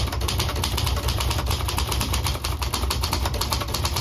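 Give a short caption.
Silver Reed ultra-portable manual typewriter (Royal Mercury) being typed on fast: a dense, quick run of key and typebar strikes, broken by a few short pauses.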